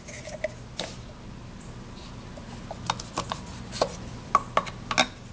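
Plastic Play-Doh cans being pulled out of and pushed into hollow plastic Can-Heads figures: a string of short clicks and knocks, most of them bunched in the second half.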